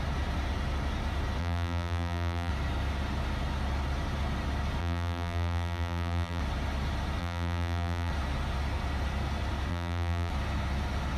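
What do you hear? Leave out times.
Helicopter in flight, heard from inside the cabin: a loud, steady low drone of rotor and engine with faint steady high tones above it.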